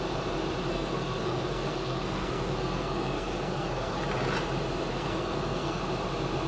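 Steady whirring hum of a kitchen fan running over the stove. About four and a half seconds in there is a light scrape of a metal spoon against the cast-iron skillet as steak is scooped out.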